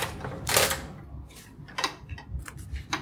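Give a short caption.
Low room hum.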